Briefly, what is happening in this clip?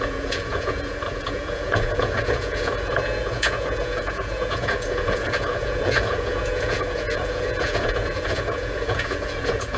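Deutz-Fahr 5100G tractor's engine running steadily, heard from inside the cab. Occasional knocks and rattles come through.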